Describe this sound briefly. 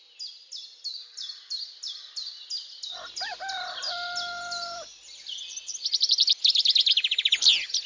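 Small birds chirping in quick high notes, fading in from silence and growing steadily louder.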